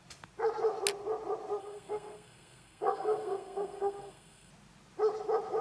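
A dog barking in three runs of quick barks, each lasting about a second, with short pauses between.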